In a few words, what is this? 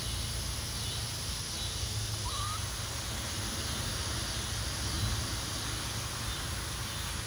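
chicken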